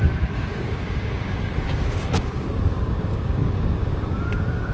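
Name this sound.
windshield wipers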